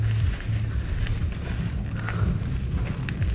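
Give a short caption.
Mountain bike being ridden on a trail: a steady low rumble of tyres and wind on the microphone, with scattered small clicks and rattles from the bike.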